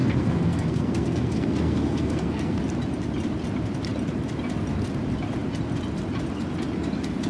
Lisbon, Belém, marina - masts in the wind - take two
another recording of the complex jiggling and clanging of the boats rigging in the marina.
Lisbon, Portugal, 27 September 2013, ~13:00